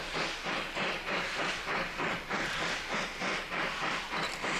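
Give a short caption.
Steam locomotive 56 548, a former German class 52 two-cylinder 2-10-0, chuffing as it works toward the listener.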